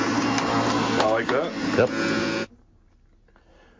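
Electric juicer running as vegetables are pushed down its feed chute. It is switched off about two-thirds of the way in, and its steady hum cuts off suddenly.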